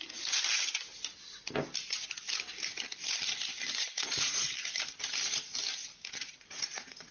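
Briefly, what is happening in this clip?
Protective paper wrap rustling and crinkling in irregular bursts as it is pulled off a hair dryer's handle and handled.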